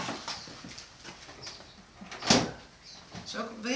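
Handling sounds at a hand-cranked stainless-steel honey extractor and its frames: soft clatter, with one sharp knock about two and a half seconds in.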